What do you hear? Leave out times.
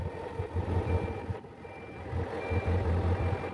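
Kawasaki ZZ-R400's inline-four engine idling steadily.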